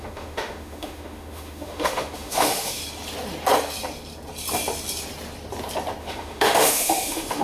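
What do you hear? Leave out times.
Hard plastic parts of a VTech First Steps baby walker knocking and clicking together as they are handled and fitted during assembly. The knocks come at irregular intervals.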